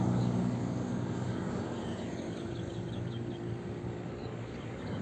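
Engine noise from a fuel tanker truck and a passing SUV. A low engine hum fades after about a second, leaving a steady wash of engine and road noise. Small birds chirp in short runs throughout.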